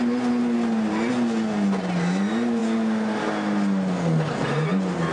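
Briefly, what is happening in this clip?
Škoda Felicia Kit Car rally engine heard from inside the cabin, driven hard at high revs: its note climbs through each gear and drops sharply at every shift or lift off the throttle, over and over.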